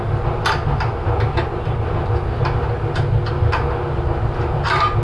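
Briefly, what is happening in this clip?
Scattered, irregular light metallic clicks and taps of hands and tools working on a small engine's mount and V-belt, which drive a tofu grinder, while the belt tension is set. A steady low rumble lies underneath.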